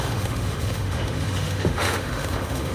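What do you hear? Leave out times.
Spatula stirring a thick, wet mixture of crawfish tails, vegetables and roux in a Calphalon pot: soft squelching and scraping in short spells, over a steady low hum.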